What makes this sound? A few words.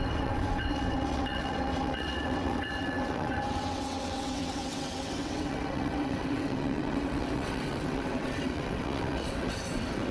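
freight train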